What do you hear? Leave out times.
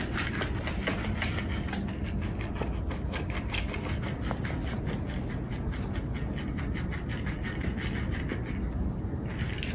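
Electric flopping-fish cat toy running, its motor-driven tail making a rapid, steady ticking and rustling, which goes on as the cat grabs and kicks at it on the carpet.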